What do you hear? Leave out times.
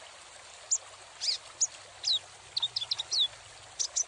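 Male Van Hasselt's sunbird (kolibri ninja) singing: dense runs of high, thin chirps and quick sweeping notes, some in fast rattling strings, broken by short pauses, over a steady background hiss.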